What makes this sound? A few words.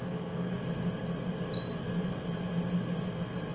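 touchscreen beep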